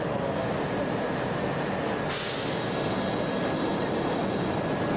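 Kintetsu 7000-series subway train standing at the platform, its equipment running under a steady station din. About two seconds in, a sudden hiss of released air starts and fades a couple of seconds later.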